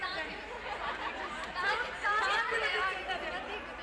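Several people talking over one another: overlapping conversational chatter.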